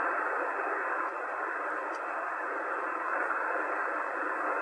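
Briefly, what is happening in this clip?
CB transceiver on 27 MHz single sideband putting out a steady band of static hiss through its speaker.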